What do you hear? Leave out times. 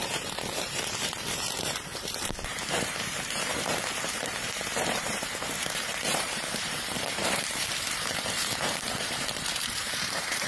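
Open wood fire crackling under a stone slab, with meat sizzling and popping on the hot stone.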